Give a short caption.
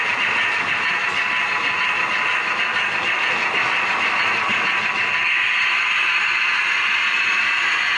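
Model railway trains running on the layout's track: a steady whirr of small motors and wheels rolling and clicking over the rails.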